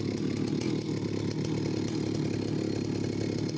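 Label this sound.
chainsaw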